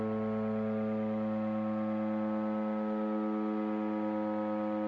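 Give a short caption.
Air raid siren sounding a long, steady wail made of several tones together, slowly sinking in pitch. It is sounding the city's curfew signal.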